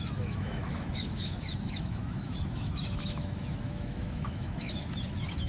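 Birds calling outdoors: a string of short high chirps and squawks over a steady low rumble.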